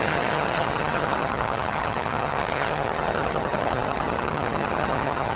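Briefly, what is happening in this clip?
Eurocopter EC135 police helicopter flying with a firefighting water bucket slung beneath it, its main rotor giving a faint, steady, rapid beat.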